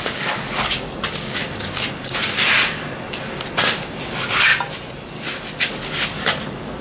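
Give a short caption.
Kitchen handling sounds: scattered sharp clicks and knocks with several short rustling or scraping noises, as food and utensils are worked during cooking.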